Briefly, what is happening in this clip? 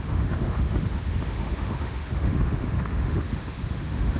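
Ocean waves washing onto a beach: a steady rushing surf with a low rumble.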